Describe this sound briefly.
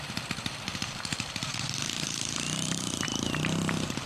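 Kolm 65 cc four-stroke engine of a large radio-controlled model aircraft running throttled back, its level rising and falling as the model lands and rolls on grass.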